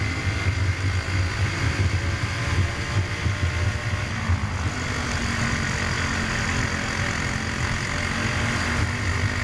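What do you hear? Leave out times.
Briggs & Stratton Animal kart engine at racing speed, heard onboard.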